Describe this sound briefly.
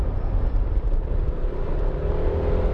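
Motorcycle engine running while riding at low speed, with wind rumbling on the microphone. The engine note rises and falls several times in the first part.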